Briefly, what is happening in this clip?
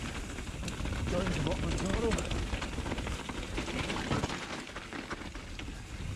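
Mountain bike ridden fast down a dirt and stony forest trail, heard from a chest-mounted camera: tyres rolling over loose ground and the bike rattling, with a steady stream of knocks from bumps and impacts.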